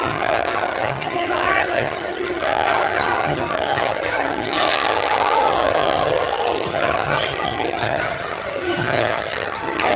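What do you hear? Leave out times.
A basketball bouncing on a hardwood gym floor during play, with short irregular thuds, under a constant chatter of many spectators' voices echoing in a large gymnasium.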